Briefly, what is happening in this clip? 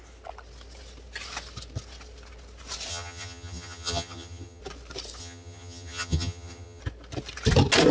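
Kitchen faucet running into a stainless steel sink while dishes are washed by hand: a steady rush of water with repeated knocks and clatters of a steel pot and dishes being handled and scrubbed.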